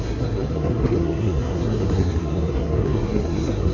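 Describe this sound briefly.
New York City subway 4 train running along the track: a steady low rumble with a motor hum.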